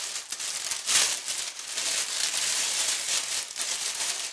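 Plastic oven cooking bag crinkling and rustling as it is handled, with a louder rustle about a second in.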